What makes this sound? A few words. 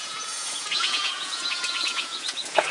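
sheep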